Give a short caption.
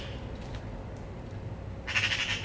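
Eurasian magpies giving their harsh rattling chatter in about nine loud bursts.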